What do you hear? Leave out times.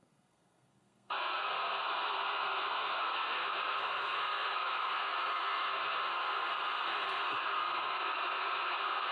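Radio receiver hiss with the squelch open.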